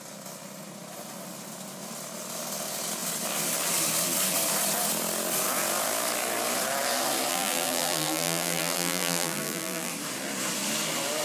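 A pack of 250cc winged dirt kart engines running hard, growing louder as the karts close in and pass close by about five seconds in. The pitch of the engines keeps wavering up and down.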